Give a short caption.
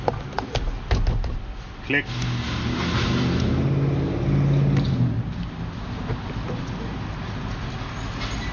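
Plastic door-panel clips clicking as a car's interior door trim panel is pressed back onto the door, with sharp clicks scattered through. Under them, a car engine runs in two long stretches.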